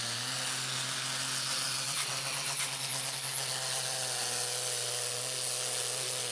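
Diesel engine of a Fendt-bodied Supersport pulling tractor running flat out under full load as it drags the weight sled; a loud, steady engine note held at the same pitch throughout.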